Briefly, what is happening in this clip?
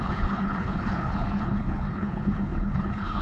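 Honda CRF80F dirt bike's small single-cylinder four-stroke engine running while riding.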